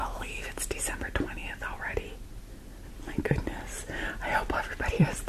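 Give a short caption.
A woman whispering in phrases, with a few short pauses.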